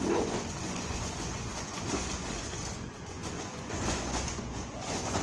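Thin plastic courier mailer bag crinkling and rustling as it is gripped, lifted and shaken, in irregular flurries.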